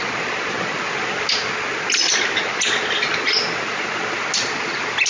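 Papillon puppy making short, high-pitched squeaks at irregular intervals during play, about eight in all.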